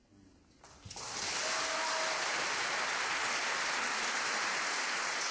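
Concert audience applauding, breaking out about a second in after a brief quiet at the end of the piece, then holding steady.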